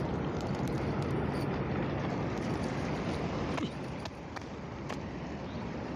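Steady rushing and sloshing of shallow sea water as someone wades quickly through it, with a few sharp clicks about three and a half to five seconds in, after which the rushing is a little quieter.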